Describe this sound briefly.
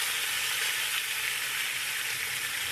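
Bacon-wrapped asparagus frying in a skillet: a steady sizzle.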